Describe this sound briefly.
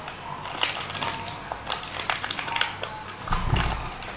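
Thin clear plastic wrapper crinkling and crackling in a quick irregular run as fingers handle and pull open the bagged toy from a Dairy Milk Lickables tub.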